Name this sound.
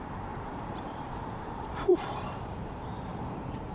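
golf shot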